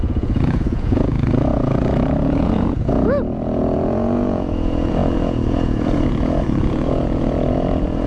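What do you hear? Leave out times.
Yamaha dirt bike's engine running under way on a dirt trail, its pitch rising and falling as the rider works the throttle and shifts.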